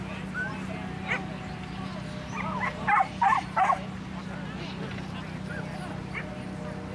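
A dog barking: a couple of single barks early on, then a quick run of about four sharp barks about three seconds in.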